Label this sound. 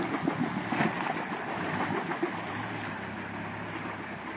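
water splashing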